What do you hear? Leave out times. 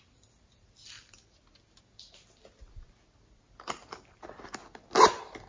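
Hands handling hard plastic toys.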